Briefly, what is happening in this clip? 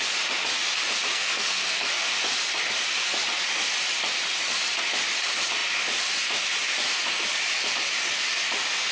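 AWP-60 automatic actuator placing machine running: its vibratory bowl feeder rattles plastic aerosol actuators along the track while aerosol cans clatter along the conveyor, a steady, dense clatter with a hiss.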